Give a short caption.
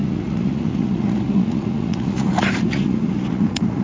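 Steady airliner cabin noise as the plane taxis: the engines' low, even drone with a constant hum.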